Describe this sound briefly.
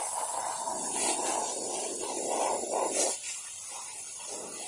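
Water from a garden hose spraying and spattering onto wet deer hides on the grass, washing off loose fur and tissue.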